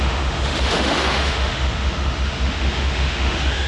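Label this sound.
waves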